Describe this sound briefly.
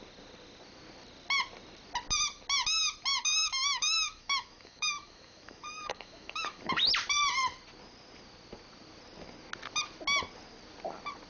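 Rat terriers play-fighting, giving short high-pitched squeals and yips that rise and fall in pitch, coming in quick runs with pauses between.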